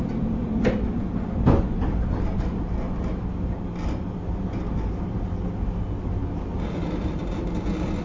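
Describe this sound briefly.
Inside a 103 series electric train's motor car.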